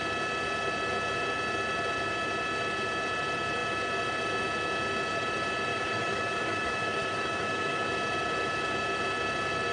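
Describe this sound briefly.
Aircraft engine noise heard from on board: a constant rush with a steady, unchanging high whine of several tones.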